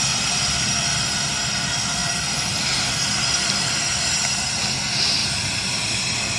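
Steady engine drone: a low rumble under a cluster of high, steady whining tones, even in level throughout.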